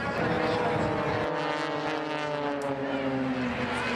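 Formation of single-engine propeller aerobatic planes flying past, their engine and propeller drone falling slowly in pitch as they go by.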